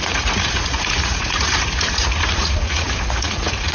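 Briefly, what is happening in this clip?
Dry fallen leaves crackling and dry tamarind pods clicking together as they are picked up off the ground by hand: a run of light, irregular crackles.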